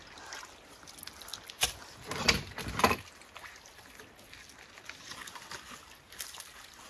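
A sharp click, then a short run of knocks and scrapes about two to three seconds in, as a man clambers out of a canoe onto a fallen log across a creek. The rest is faint running water.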